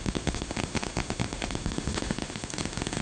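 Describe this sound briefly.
Fingers flicking the plastic bristles of a hairbrush close to the microphone, making a fast run of sharp clicks.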